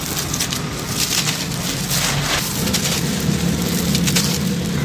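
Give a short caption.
Hands crushing lumps of damp sand-cement mix and letting gritty crumbs and gravel fall into a basin: a dense crackle of small grains hitting the pile.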